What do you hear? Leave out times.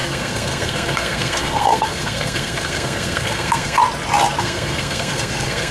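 Metal spoon scraping tomato paste out of a tin can into a pot.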